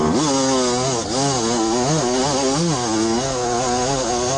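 Suzuki RM 250 two-stroke single-cylinder motocross engine being ridden hard, the revs climbing sharply about half a second in and then rising and falling again and again as the throttle is worked.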